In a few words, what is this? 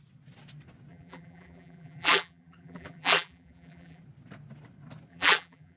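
nail gun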